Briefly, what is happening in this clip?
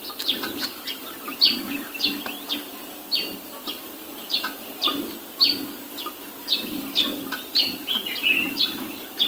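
Whiteboard marker squeaking against a whiteboard while words are written.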